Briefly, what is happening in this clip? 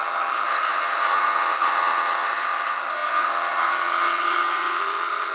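Yamaha R3's parallel-twin engine with an aftermarket exhaust running hard at high revs, heard from on the bike over wind rush.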